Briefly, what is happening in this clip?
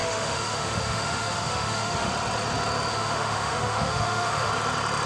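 Two-wheel walking tractor's engine running steadily as it works through a flooded rice paddy, an even low drone with no change in speed.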